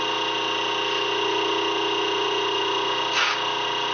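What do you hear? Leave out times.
South Bend metal lathe running steadily, its motor and belt drive giving a constant hum made of several steady tones.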